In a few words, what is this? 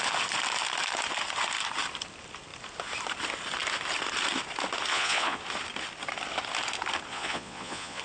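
paper crumpling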